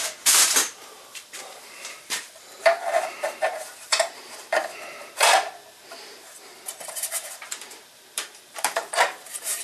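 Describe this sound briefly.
Metal clinks and clicks from a ratchet socket wrench worked on an engine's spark plug to loosen it.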